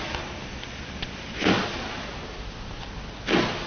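Standard Fireworks roman candle firing: two sharp pops about two seconds apart, each launching a star.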